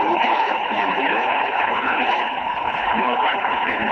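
Arabic-language speech from a China Radio International shortwave broadcast on 6100 kHz, heard through the loudspeaker of a Sony ICF-SW7600GR portable receiver. The audio is narrow and thin over a steady hiss of static.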